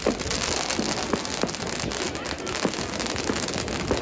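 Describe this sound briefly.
Fireworks going off.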